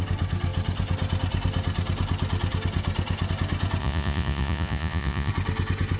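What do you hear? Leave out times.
Royal Enfield Meteor 350's single-cylinder engine idling steadily with an even pulsing beat, just after starting. It is running to circulate fresh oil after an oil and filter change.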